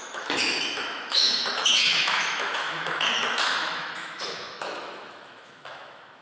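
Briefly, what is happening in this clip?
Table tennis rally.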